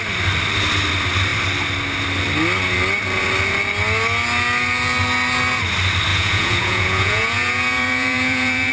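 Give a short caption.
Racing quad bike's engine heard from on board at race pace.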